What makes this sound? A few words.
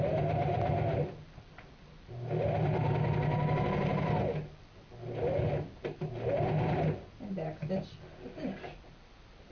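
sewing machine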